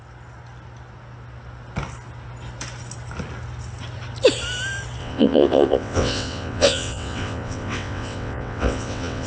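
A dog playing at a ball hung on a line: several sharp knocks, with a cluster of short vocal sounds about five and a half seconds in, over a steady low hum.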